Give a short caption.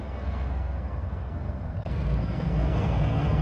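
Low rumble of a passing freight train.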